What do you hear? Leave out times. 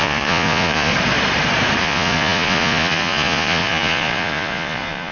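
InterCity 225 express, a Class 91 electric locomotive with Mk 4 coaches, passing at speed.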